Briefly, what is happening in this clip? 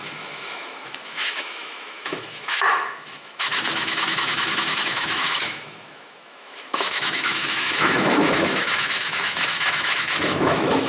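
Hand-finishing a hardwood handle.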